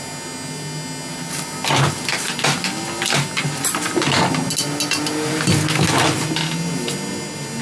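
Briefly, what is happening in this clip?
Scattered light clicks, taps and rubbing from parts and a spray can being handled on a bare engine block during cleaning of the rear crankshaft seal area.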